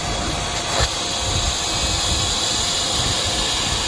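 Steady hiss of compressed air bleeding from a Fisher 4160 pneumatic pressure controller, with a faint click about a second in.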